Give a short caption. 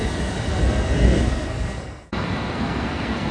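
Bombardier M7 electric multiple-unit train pulling out of the platform and moving away, its rumble easing, with a faint high whine.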